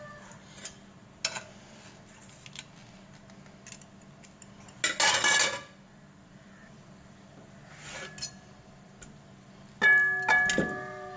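Slotted metal spatula scraping and knocking against an empty aluminium karahi and a clay bowl while lumps of solid ghee are scooped in. A loud scrape comes about halfway through, and near the end the spatula strikes the karahi three times, each clang ringing on.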